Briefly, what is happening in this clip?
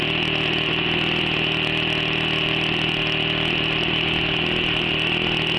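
OS 70 Surpass four-stroke glow engine on a radio-controlled P-51 model plane running at a steady speed on the ground, a loud, even drone that holds one pitch throughout.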